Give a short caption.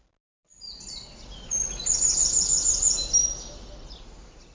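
A short recording of birdsong played in a loop.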